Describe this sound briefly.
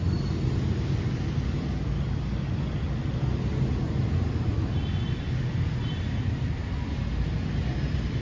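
Street traffic.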